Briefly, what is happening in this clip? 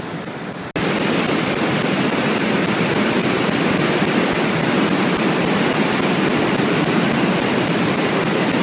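Rhine floodwater rushing through the open gates of a river dam, a steady, even rush of churning water.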